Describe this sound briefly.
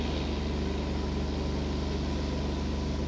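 Large multirotor crop-spraying drone flying overhead: the steady, loud hum of its propellers, a low drone with a pitched whine over it.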